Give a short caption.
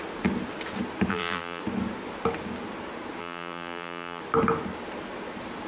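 Wooden spoon knocking and scraping against an earthenware pot while a thick curry gravy is stirred: a handful of scattered knocks.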